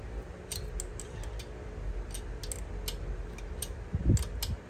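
Irregular small metallic clicks of 7/16 wrenches on a Harley Twin Cam 96 adjustable pushrod, the adjuster being turned bit by bit against its lock nut; a brief low sound about four seconds in.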